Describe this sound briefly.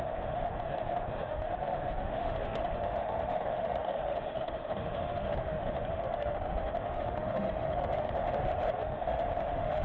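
Motorcycle engine running steadily while riding at a cruising speed, with a constant engine note and road noise.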